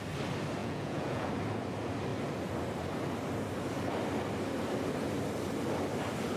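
Commuter train pulling into a station platform: a steady rush of wheel and air noise that grows a little louder as the cars come alongside.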